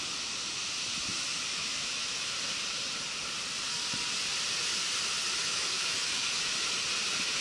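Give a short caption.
A large waterfall in heavy flow.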